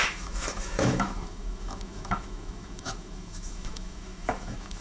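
The EG 2000 Colour Genie's main circuit board being handled, turned over and set down on a wooden tabletop: a sharp knock about a second in, a few softer taps, and light rubbing of hands on the board.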